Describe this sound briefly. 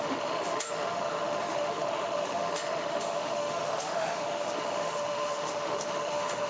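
Metal spatulas clicking and scraping on a teppanyaki griddle as fried rice and egg are worked, with scattered sharp taps, over a steady sizzle and restaurant noise.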